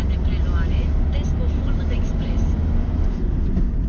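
Low, steady engine and road rumble of a small car, heard from inside the cabin as it drives off.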